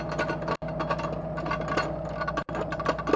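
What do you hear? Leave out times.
A temporary spare wheel being set into a car's spare-tyre well and its centre hold-down nut screwed down by hand.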